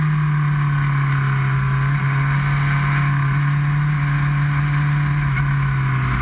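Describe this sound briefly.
Onboard sound of a sports bike's inline-four engine at speed on track.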